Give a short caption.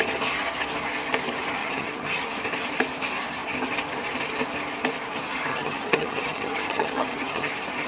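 Tomato-sauce stew of pork, potatoes and carrots simmering in a wok, a steady bubbling hiss at a lowered flame.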